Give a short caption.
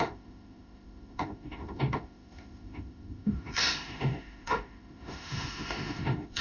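Wire cutters snipping the excess ends off freshly fitted steel guitar strings at the headstock.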